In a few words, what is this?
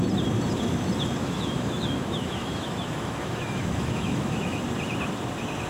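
thunder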